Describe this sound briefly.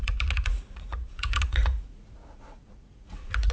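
Typing on a computer keyboard.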